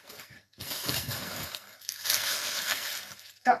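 Plastic bags of frozen raw meat rustling and crinkling as they are lifted and shifted in the delivery box, in two stretches about a second long each.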